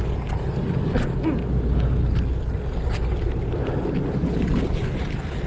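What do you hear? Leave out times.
Steady low drone of a sportfishing boat's engine, with wind on the microphone and ocean water sloshing; a few faint clicks.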